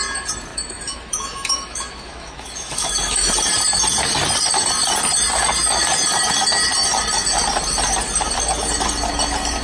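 Hooves of a team of draft horses clip-clopping on asphalt, with harness metal and bells jingling. It gets markedly louder and busier about two and a half seconds in as the team pulls a wagon past close by.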